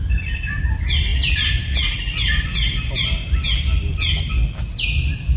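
A bird calling in the trees, a series of short high notes sliding downward, about three a second, with a brief pause about half a second in and a few longer sliding notes near the end, over a steady low rumble.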